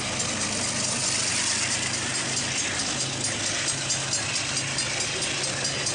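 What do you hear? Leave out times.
Level-crossing alarm bells ringing rapidly and steadily while a KiwiRail coal train approaches.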